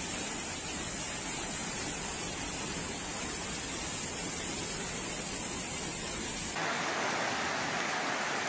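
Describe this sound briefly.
Steady rushing noise of fast, turbulent floodwater, churning over a weir and later rushing down a narrow lane.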